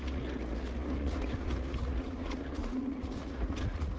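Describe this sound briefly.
Wind buffeting a chest-mounted action camera's microphone as a mountain bike rolls fast down dirt singletrack.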